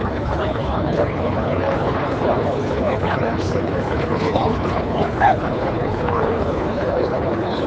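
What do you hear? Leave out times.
Indistinct chatter of many voices mixed together, with a few short clicks.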